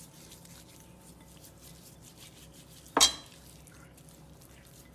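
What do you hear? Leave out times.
Scattered knocks and clinks of a basting brush and a small metal cup against a ceramic bowl as marinade paste is brushed onto raw chicken fillets.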